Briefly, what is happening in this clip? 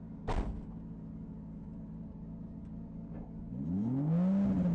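Drift car's engine idling steadily, heard inside the cabin.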